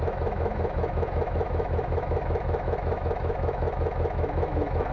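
Fishing boat's inboard engine running steadily with an even, rapid chugging pulse. It breaks off abruptly near the end.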